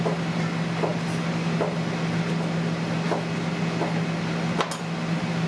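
Steady low hum of kitchen ventilation, with light ticks about once a second from a knife working through a beaver carcass on a cutting board, and a sharper clack about four and a half seconds in as the knife is set down on the board.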